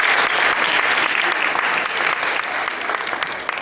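Audience applauding. The dense clapping dies away into scattered individual claps toward the end.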